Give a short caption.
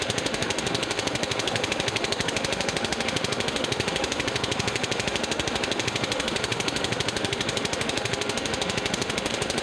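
Small diesel engine of a wooden country boat running steadily under way, a fast, even chugging with a steady hum over it.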